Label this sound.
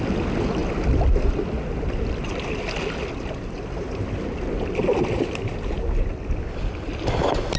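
waves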